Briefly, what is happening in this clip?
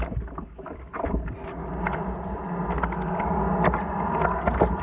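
Small waves lapping and slapping against a stand-up paddleboard at water level, with many irregular sharp slaps and knocks over a low wash.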